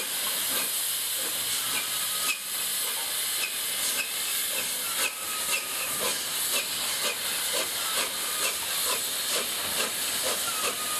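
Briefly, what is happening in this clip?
LNER A4 Pacific steam locomotive 'Bittern' getting under way: a steady hiss of steam.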